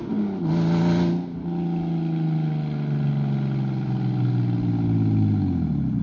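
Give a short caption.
Toyota 2JZ inline-six in a Mk3 Supra accelerating hard, its note rising.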